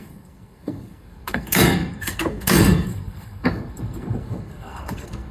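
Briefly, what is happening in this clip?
Pneumatic nailer firing about seven sharp shots into wood, mostly in quick pairs, driving nails through the redwood cross blocks into the obelisk's legs.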